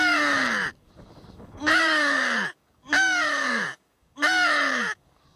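Mouth-blown crow call sounding five loud, evenly spaced caws, each under a second and falling in pitch at its end. It is being blown to decoy crows into shotgun range.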